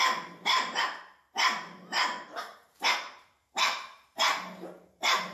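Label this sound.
dog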